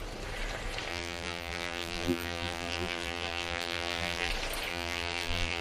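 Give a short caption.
Coated corn kernels frying in hot oil in a kadhai: a faint crackling sizzle full of tiny pops that slowly grows louder.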